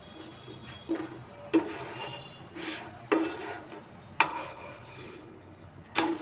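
A cooking utensil scraping and tapping against a non-stick tawa about six times, spreading oil over a moong dal cheela as it crisps, over a faint sizzle of frying.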